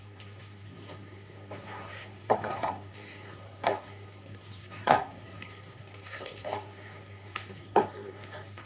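A slotted spatula stirring water into thick masala curry in a nonstick frying pan, with irregular scrapes and knocks against the pan, several in the second half. A steady low hum runs underneath.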